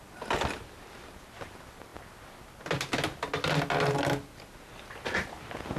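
Small tools and parts handled on a workbench: a single click about half a second in, a burst of rapid clicking and rattling in the middle, and a couple more knocks near the end.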